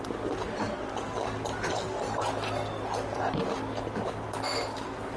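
Close-miked chewing of crispy deep-fried pork knuckle, with irregular crunchy crackles and wet mouth sounds, and a few light clicks from fingers picking at food.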